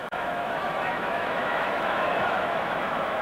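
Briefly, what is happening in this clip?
Stadium crowd noise on an old television match broadcast: a steady din of many voices.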